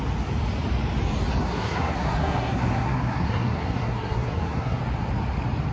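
Street traffic noise, a steady rumble that swells about one and a half seconds in as a vehicle passes.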